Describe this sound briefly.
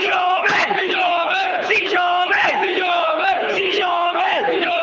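Football supporters singing a chant together, many voices loud and close to the microphone.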